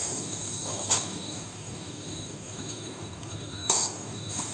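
Commercial kitchen background noise with a few short, sharp clinks of dishes and utensils, over a faint high tone that pulses on and off.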